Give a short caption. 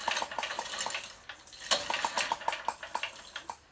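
Single-cylinder Briggs & Stratton engine from a Bolens tractor being cranked by its recoil pull rope several times without firing.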